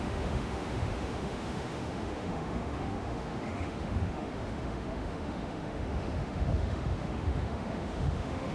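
Surf washing on a sandy beach: a steady, even rush of breaking waves.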